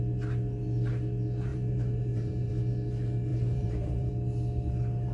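A steady low electrical hum, with a few faint light scrapes of a silicone spatula stirring salt into dry flour in a plastic bowl.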